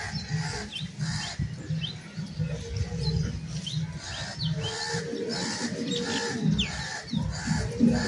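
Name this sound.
birds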